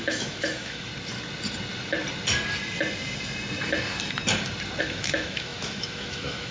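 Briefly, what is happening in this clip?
Intensive-care heart monitor beeping with the heartbeat.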